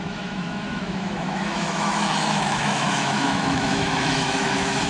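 Several racing kart two-stroke engines buzzing as a pack laps the track. The sound swells about two seconds in as a kart passes close.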